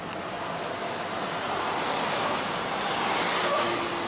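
Road and traffic noise from inside a moving car, a steady rushing that swells to a peak near the end.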